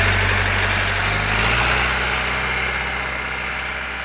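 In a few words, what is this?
tow tractor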